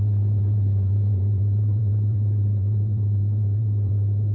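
Loud, steady cabin noise of an airliner on its takeoff roll, heard from a window seat: engines at takeoff power with a constant low hum, and the main-gear tyres rumbling on the runway.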